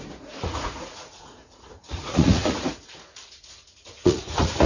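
Plastic rustling and light knocks as graded comic slabs are handled and pulled from a plastic bag, loudest about two to three seconds in.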